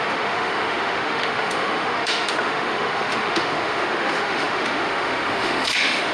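A few light plastic clicks from a document holder being handled as its arm and stand are moved, with one sharper click near the end, over a steady background hiss.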